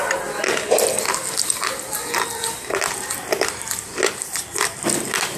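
Slate pencil being bitten and chewed, crunching between the teeth in sharp, uneven crunches about two a second.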